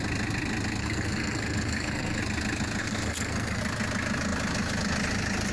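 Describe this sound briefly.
Nissan Vanette's LD20 2.0-litre naturally aspirated diesel engine idling steadily.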